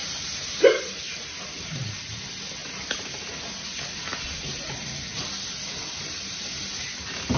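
Steady background hiss under the quiet sounds of a person eating a sandwich wrapped in paper. There is a short vocal sound from the eater about half a second in and a small click a few seconds later.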